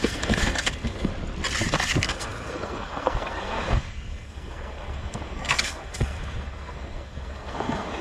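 Wet gravel and sand rattling and hissing through the holes of a perforated stainless-steel sand scoop as it is shaken. There are two spells of sifting, about one and a half seconds in and about five and a half seconds in, with scattered clicks of stones against the metal and a steady low rumble underneath.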